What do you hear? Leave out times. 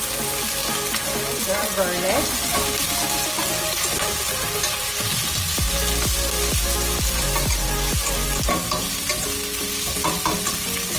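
Diced onion sizzling in hot oil in a stainless steel pan, stirred with a plastic slotted spatula that clicks and scrapes against the pan.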